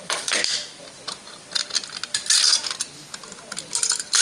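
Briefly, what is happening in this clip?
Scissors cutting thin aluminium soda-can metal.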